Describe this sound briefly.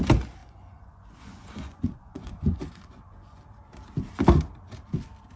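Handling noise from a pair of Air Jordan 11 sneakers being turned, adjusted and set down on their cardboard shoebox: irregular thunks and knocks, a couple of dozen over the stretch, with light rustling between.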